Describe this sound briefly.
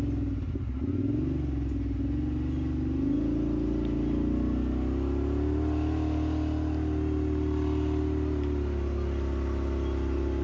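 Off-road vehicle's engine running steadily under load, revs rising and falling with the throttle, with a few brief drops in revs.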